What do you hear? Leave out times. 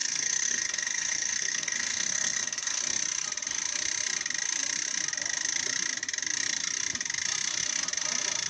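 Hand winch on a boat trailer being cranked steadily, a continuous mechanical rattle as the boat is hauled up.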